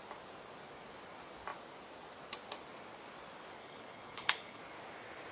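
Toggle switches on a radio-control transmitter being flicked, giving sharp, irregular clicks, some in quick pairs, over a faint steady hiss.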